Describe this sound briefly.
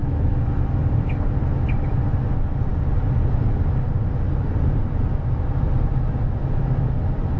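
Steady road and engine noise heard inside the cab of a 2010 Ford E-350 cutaway box truck cruising on the highway: an even low drone with no change in pitch.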